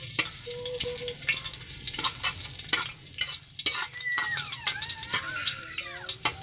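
Chopped garlic sizzling in hot oil in a metal wok, with a spoon clicking and scraping against the pan as it is stirred.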